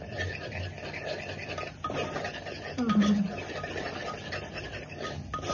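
Steel ladle stirring a thick tomato-and-masala mixture in an aluminium pressure-cooker pot, scraping and clinking against the metal while the masala sizzles in the hot oil.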